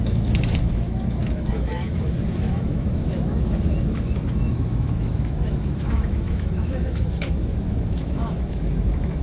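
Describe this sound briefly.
Steady low engine and road rumble heard from inside a moving road vehicle, with scattered light clicks and rattles.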